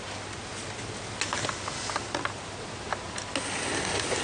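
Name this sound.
opossum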